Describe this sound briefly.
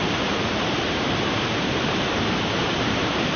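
Waterfall pouring into a rocky gorge: a steady, unbroken rushing of falling water.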